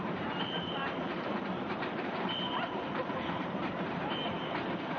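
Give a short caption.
A marching band playing in a large stadium, picked up loud and dense on a camcorder microphone.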